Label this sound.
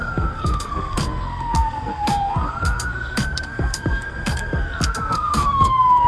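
siren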